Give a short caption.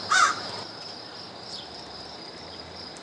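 A bird cawing in runs of two to four harsh caws over a steady high insect-like buzz.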